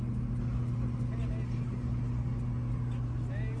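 Honda Acty 4WD mini truck's small engine running steadily at cruising speed, about 90 km/h, heard inside the cab over road and tyre noise. The engine note drops a little near the end.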